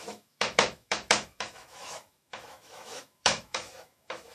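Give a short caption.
Chalk writing on a blackboard: a quick, irregular run of short strokes, some louder than others, with brief gaps between them.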